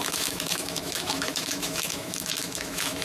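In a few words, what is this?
plastic bag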